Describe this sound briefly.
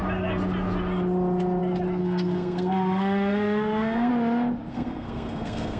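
Nissan 350Z's V6 engine heard from inside the cabin, held at high revs with its pitch swinging up and down as the car is drifted.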